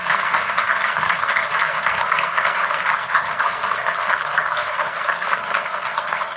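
Audience applauding, many hands clapping together; the applause gradually dies away near the end.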